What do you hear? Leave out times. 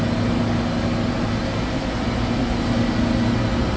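Steady low machine hum from a powered-up Gildemeister Twin 65 CNC turn-mill center standing idle, with no cutting.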